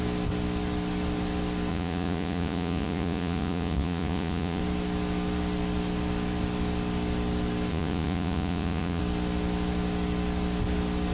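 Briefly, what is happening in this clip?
Steady electrical mains hum with several evenly spaced tones, with a few faint clicks scattered through it.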